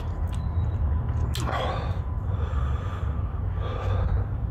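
A man breathing out hard, twice, easing the burn after eating a hot Scotch bonnet pepper: a sharp mouth click and an exhale about one and a half seconds in, then another exhale near four seconds. A steady low rumble runs underneath.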